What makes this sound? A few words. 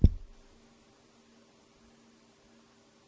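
hum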